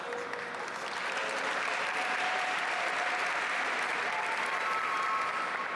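Audience applauding, building up over the first couple of seconds and dying away near the end.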